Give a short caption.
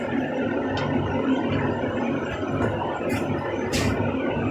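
A steady low mechanical hum.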